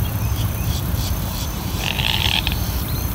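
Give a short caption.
Frogs calling in a pond, faint.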